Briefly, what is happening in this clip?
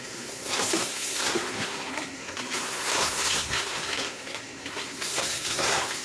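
Upright vacuum cleaner running over carpet, sucking up scattered small debris that crunches, clicks and rattles up into the dust bin. The rattling comes in busier spells over a steady motor hum.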